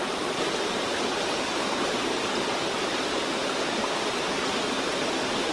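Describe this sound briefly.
Steady rushing outdoor background noise with no distinct events.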